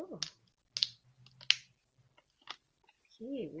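Transfer tape being peeled back by hand from adhesive vinyl, giving three faint sharp crackles about a second apart.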